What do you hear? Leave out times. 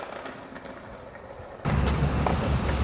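Skateboard sounds: wheels rolling on concrete, sharp clacks of tail pops and landings, and a board grinding along a metal handrail.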